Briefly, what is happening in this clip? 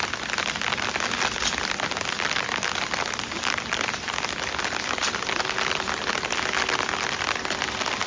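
Steady rain falling on a wet street and surrounding surfaces.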